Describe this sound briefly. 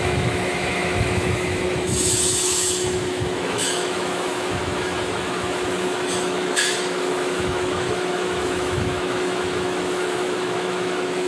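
Metal lathe running with a steady hum as the tool cuts a screw thread into a metal shaft.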